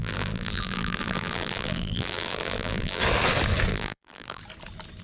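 Fish being put into a sack: rustling and sloshing, with two loud noisy bursts about two and three seconds in. The sound cuts off suddenly about four seconds in.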